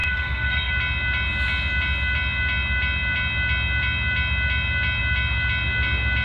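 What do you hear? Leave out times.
Railroad crossing warning bell ringing steadily, its clangs running together into a continuous tone, over the low rumble of a train.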